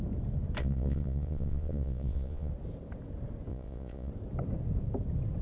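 Wind buffeting the microphone, a dense low rumble, with a few small ticks or knocks scattered through it.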